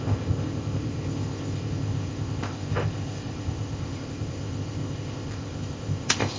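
Steady low mechanical hum, with a single sharp knock near the end.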